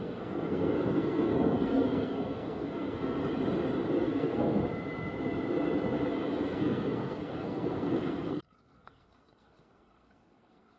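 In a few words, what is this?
train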